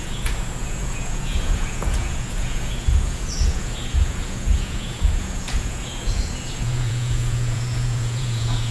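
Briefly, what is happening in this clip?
Insects buzzing steadily at a high pitch, with scattered bird chirps.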